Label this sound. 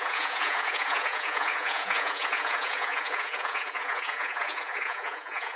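audience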